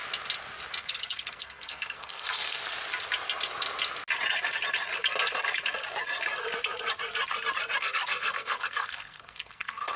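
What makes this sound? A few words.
frying egg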